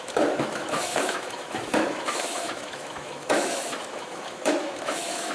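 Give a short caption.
Automatic front-and-back bottle labeling machine running.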